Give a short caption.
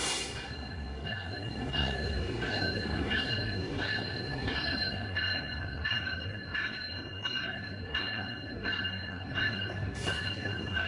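Diesel-hauled passenger train pulling slowly into a station: the locomotive's low engine rumble under a steady high squeal from the wheels.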